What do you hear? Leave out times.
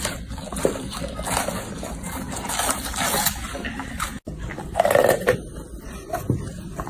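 Golden retrievers biting and chewing raw vegetables such as Napa cabbage and sweet potato: irregular wet crunches and bites, some much louder than others.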